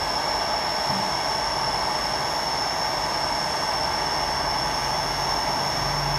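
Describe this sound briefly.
Hot air rework station blowing steadily: an even hiss of air with a fan whir and a thin high whine, heating the motherboard to desolder a capacitor.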